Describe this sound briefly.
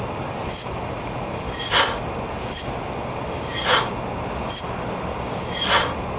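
A mace swung round behind the head in repeated circles, swishing through the air.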